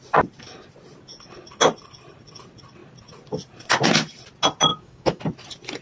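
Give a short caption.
Iced-coffee making sounds: scattered clinks and knocks of ice and glassware.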